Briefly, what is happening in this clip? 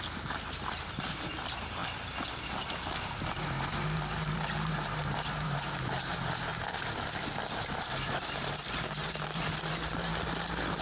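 Hoofbeats of a saddled horse moving over a dirt arena.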